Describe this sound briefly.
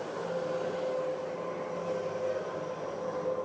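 Toronto TTC subway train running through the station beside the platform: a loud, steady rumble of wheels and traction motors with a steady hum in it.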